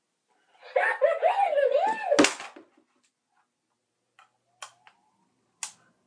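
A high-pitched voice speaking for about two seconds, broken by a sharp thump: a talking toucan toy knocked over or dropped, which the owner fears has broken it. A few light clicks follow, then a sharper knock near the end.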